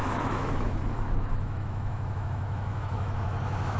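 Class 68 diesel locomotives approaching at the head of a railhead treatment train: a steady low engine drone with a hiss over it that swells slightly.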